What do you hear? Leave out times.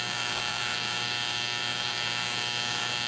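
Steady buzz of an AC TIG welding arc on an aluminum Harley-Davidson knucklehead crankcase, holding even throughout, with a mains-hum undertone.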